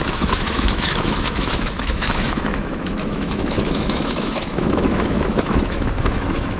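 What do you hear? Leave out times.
Mountain bike rattling over a rough trail: an irregular run of knocks and clatter from the bike over continuous tyre noise.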